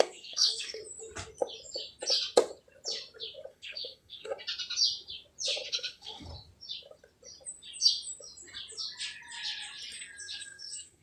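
Small birds chirping repeatedly in the background, with a short run of quick high notes near the end. A few sharp clicks and taps from hands handling wires on a control panel, the loudest about two and a half seconds in.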